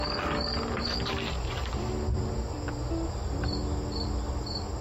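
A cricket chirping in a steady rhythm of short high chirps, about three a second, pausing for a couple of seconds midway. A few faint sharp clicks from bonsai pruning shears snipping juniper branches.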